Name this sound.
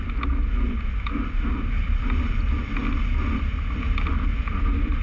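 wind noise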